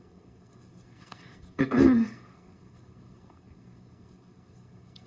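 One short, loud vocal noise from the painter about two seconds in, a non-speech throat sound rather than words, over a faint steady room hum.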